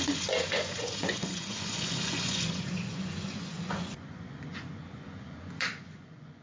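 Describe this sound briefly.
Tap water running onto wood ear mushrooms in a plastic colander in a stainless steel sink.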